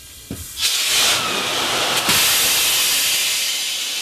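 Submarine torpedo tube test-fired: a loud rush of high-pressure air released through the firing valve to spin up the tube's ejection turbine. It starts about a second in with a thump, then hisses steadily and slowly eases off.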